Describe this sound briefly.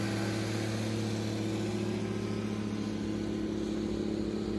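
Big diesel engines of four-wheel-drive articulated farm tractors working under load while pulling tillage implements, a steady heavy drone throughout.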